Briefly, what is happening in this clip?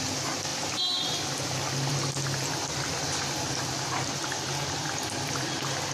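Hot oil sizzling and bubbling steadily in a steel kadai as masala-coated arbi (taro root) pieces deep-fry, with a few sharp clinks of a steel slotted spoon against the pan.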